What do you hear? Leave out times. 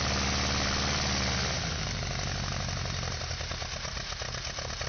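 Freshly overhauled Lycoming O-290 four-cylinder air-cooled aircraft engine on a propeller test stand, starting up on its first run after overhaul.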